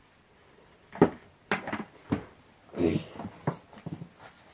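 Plastic Barbie dolls and doll clothes being handled: a series of short knocks and clatters, the loudest about a second in, with soft rustling between them.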